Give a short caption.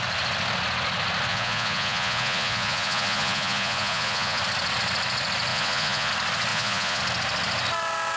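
Heavy diesel locomotives' air horn sounding four chord-like blasts, long, long, short, long: the grade-crossing signal as the lead unit nears a road crossing.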